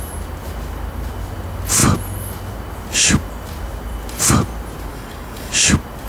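Four short breathy whooshes, each falling quickly in pitch, evenly spaced about one and a third seconds apart, over a low steady hum.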